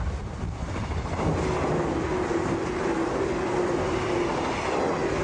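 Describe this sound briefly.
A 485-series electric limited express train approaching with a low rumble.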